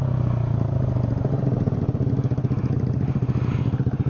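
Vespa scooter engine running at a steady speed, with a fast, even pulsing beat.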